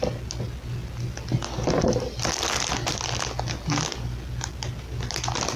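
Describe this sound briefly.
Clear plastic packaging crinkling and crackling as hands handle it, in several bursts.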